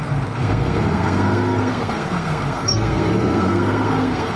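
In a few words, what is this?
tracked vehicle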